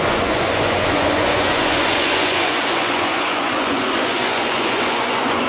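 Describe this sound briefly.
Freight train of loaded fuel and gas tank wagons rolling past at speed.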